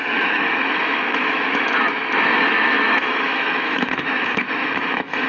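Harris RF-301 HF transceiver's receiver putting out steady static hiss from its speaker while it is tuned across the 7 MHz band with no station found. The hiss swells for about a second some two seconds in, and a few short clicks come about four and a half seconds in.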